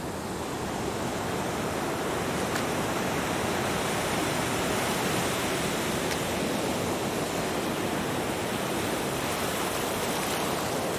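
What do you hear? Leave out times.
Small surf breaking and washing up a sandy beach.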